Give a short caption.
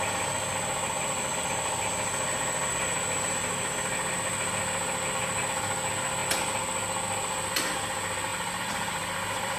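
Boutelje Honey Auger running steadily as it grinds crystallised honey: a constant machine hum with a steady high-pitched whine.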